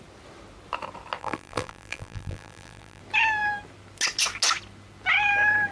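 A black cat on catnip meowing twice, two short calls about two seconds apart. Between the calls come three sharp clicks, and there are a few faint ticks before the first call.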